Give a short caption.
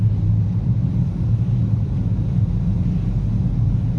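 Steady low rumble of Polson #2 steam locomotive and UP 96 moving slowly along the track, with no distinct exhaust beats.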